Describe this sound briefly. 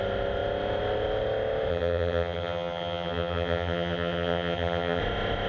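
Triumph Speed Triple's three-cylinder engine running hard under way, its revs rising and falling over and over with throttle and gear changes.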